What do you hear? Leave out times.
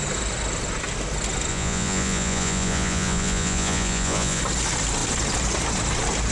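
Car driving slowly over a rough dirt road, heard from inside the cabin: a low engine and road rumble whose pitch shifts up and down, with frequent knocks and rattles as the car jolts over the ruts.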